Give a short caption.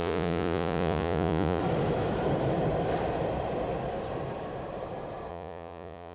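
Orange-and-cream Hanshin electric train running along the platform: a loud rumble of wheels on rail.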